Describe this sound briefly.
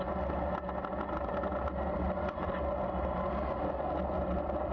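Battle tank's engine running steadily, heard close up from a camera mounted on the turret: a loud, unbroken drone with a deep rumble.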